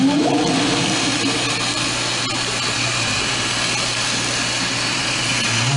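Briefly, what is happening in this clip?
Northern resident killer whales of the A30 matriline calling, picked up underwater.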